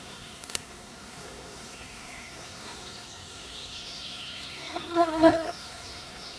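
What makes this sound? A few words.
fly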